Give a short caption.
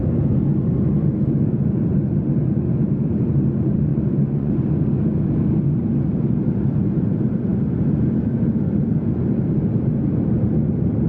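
Steady low rumble inside a jet airliner's cabin in cruise, engine and airflow noise.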